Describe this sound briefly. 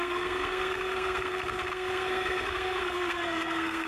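Yamaha R6 sport bike's inline-four engine running at high revs under load, heard from an onboard camera.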